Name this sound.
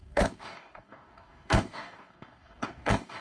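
rifle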